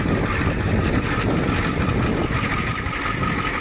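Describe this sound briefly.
1993 Ford F250's 7.3-litre V8 diesel engine idling.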